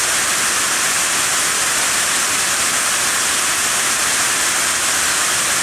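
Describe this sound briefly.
Water falling down the walls of the World Trade Center North Tower reflecting pool into its basin: a steady, even rush of cascading water that never breaks.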